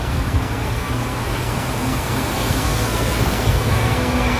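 City street traffic: a motor vehicle's steady low engine rumble with road noise, a little louder in the second half.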